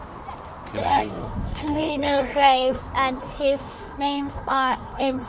Efford Walk Two: Reading from the memorial - Reading from the memorial